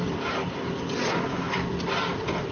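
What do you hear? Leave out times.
Steel tractor wheel rim and disc being set on a heavy press's die: scattered metal clanks and knocks.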